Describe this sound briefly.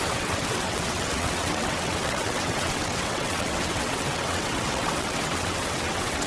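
Tall waterfall plunging from a cliff: a steady, unchanging rush of falling water.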